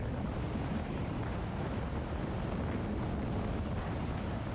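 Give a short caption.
Steady wind rumble on the microphone of a Yamaha XT250 Serow motorcycle riding at road speed, mixed with the bike's running noise.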